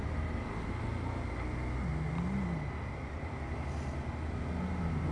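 Motorcycle engine running steadily while riding, heard from a camera mounted on the bike: a low, even engine note under road noise.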